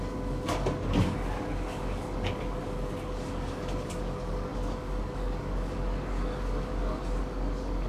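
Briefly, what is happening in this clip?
Interior of a tram standing at a stop.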